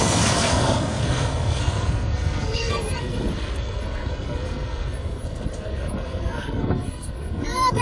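Boeing 737 airliner taking off at takeoff thrust: a loud, steady jet engine roar that slowly fades as the aircraft climbs away.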